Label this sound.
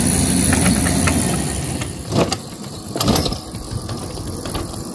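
miniature train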